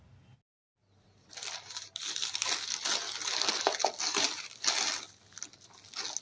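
Plastic courier mailer bag and bubble wrap crinkling and rustling as a parcel is opened and its contents pulled out by hand. It starts about one and a half seconds in.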